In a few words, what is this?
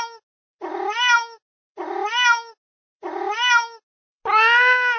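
cat meow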